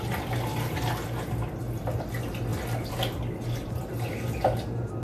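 Water pouring steadily from a plastic pitcher into a plastic blender jar over chopped beetroot and carrot.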